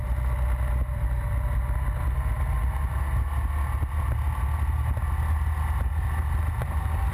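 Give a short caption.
Honda Rancher ATV engine running steadily while riding on a dirt road, a heavy, even low rumble picked up by a camera mounted on the ATV's front rack.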